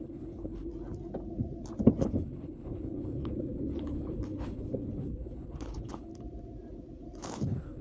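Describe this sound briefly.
Scattered small clicks and knocks over a steady low hum.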